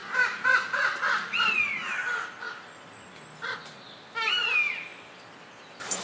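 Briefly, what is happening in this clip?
Common raven calling.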